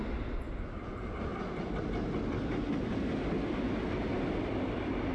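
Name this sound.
train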